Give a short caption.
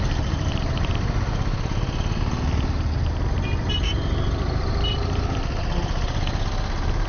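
Ride-along sound from a Yamaha R15 V4 single-cylinder motorcycle pulling away and picking up speed to about 30 km/h in city traffic, with steady wind noise on the camera microphone.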